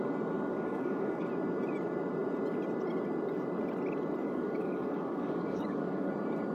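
Jet airliner cabin noise heard over the wing during the ground roll on the runway: the turbofan engines and rushing air make a steady loud noise, with a few high, steady whining tones running through it.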